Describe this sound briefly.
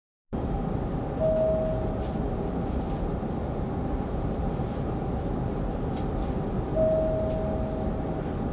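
Steady hum and hiss inside a stationary Hanshin 5500-series electric train car at a platform.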